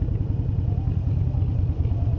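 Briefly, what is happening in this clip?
Harley-Davidson Iron 883 Sportster's air-cooled V-twin running through Vance & Hines Shortshots exhaust while under way. Its pitch rises and falls several times as the throttle is opened and closed.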